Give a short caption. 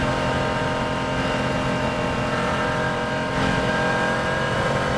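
Palmer Sport F2000 single-seater race car's engine, heard from on board: it runs hard at high revs.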